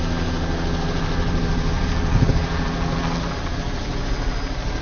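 Small single-rotor helicopter flying overhead: a steady, fast beat of the main rotor over a constant engine drone, growing slightly fainter in the second half. There is a brief low thump about halfway through.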